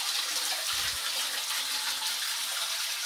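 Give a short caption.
Low-level Royal Venton New Coronet toilet cistern being flushed: the handle is pulled and water rushes down the flush pipe and swirls through the pan, loud and steady.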